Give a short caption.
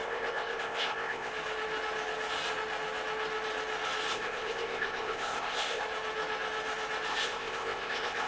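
Electric popcorn machines' agitator motors and top-mounted stirring gears running with a steady whine.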